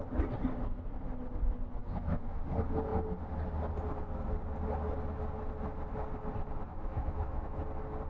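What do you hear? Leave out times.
Eahora Juliet e-bike under way.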